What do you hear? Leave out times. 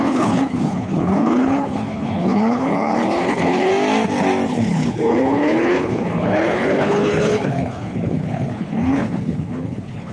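Off-road race buggy engine revving hard again and again on a dirt course.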